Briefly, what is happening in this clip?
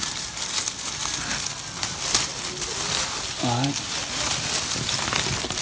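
Lychee tree leaves and twigs rustling and crackling as a hand pulls through the foliage to break fruit clusters off the branch.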